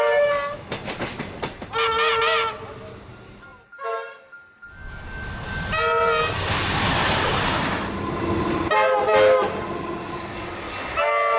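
Comeng electric suburban trains sounding their RVB three-chime air horns: about seven short blasts and toots, including a quick double toot about eight and a half seconds in, with the rush of a train running past between about five and a half and eight and a half seconds in.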